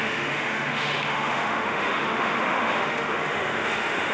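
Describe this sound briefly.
Steady road-traffic noise beside a highway with a low, even engine hum, heard from a moving bicycle.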